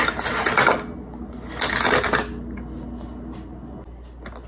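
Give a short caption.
Clinks and scrapes of a glass coffee cup being handled on a stone countertop: a straw pushed in and knocked against the glass, a lid fitted on, and the cup picked up. The sounds come in three short bouts of clatter.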